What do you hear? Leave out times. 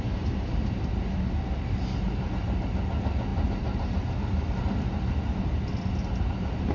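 Osaka Metro subway train running through a tunnel, heard from inside the front car: a steady low rumble of wheels on rail, with a few faint clicks.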